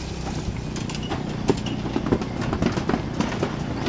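A vehicle engine running low and steady, with many irregular knocks and rattles that come thicker from about a second in.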